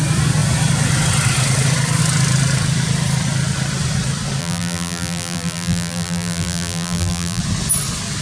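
A motor vehicle engine running with a steady low hum, easing off about halfway through.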